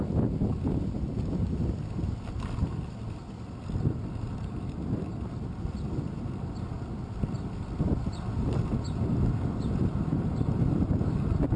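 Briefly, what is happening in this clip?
Low rumble of wind buffeting and road vibration on a handlebar-mounted GoPro Hero 2 as a bicycle rides through city traffic, mixed with nearby vehicle engines.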